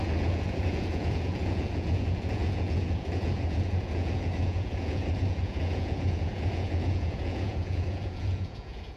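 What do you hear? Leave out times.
Indian Railways passenger coaches rolling past over a girder bridge: a loud, steady rumble with wheel clatter.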